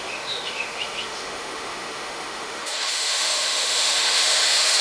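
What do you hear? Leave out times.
Oxy-fuel cutting torch cutting teeth into a rusty square steel tube.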